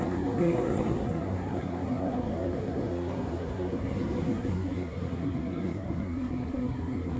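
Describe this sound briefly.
Motorcycle with an Akrapovic exhaust running at a steady road speed with wind noise over the engine.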